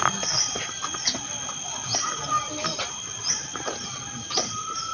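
Birds chirping, a short rising chirp repeating about once a second over a steady high hum, with light footsteps on paving.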